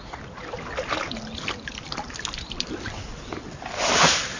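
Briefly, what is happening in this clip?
Water trickling and dripping in small scattered drops and splashes at the pond's edge as a landed carp is released back into the water.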